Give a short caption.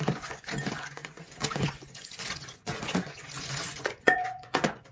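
Dishes being washed by hand in a stainless steel sink: Pyrex glass bowls and plastic lids clinking and knocking irregularly as they are handled and stacked, with water pouring and splashing as they are rinsed.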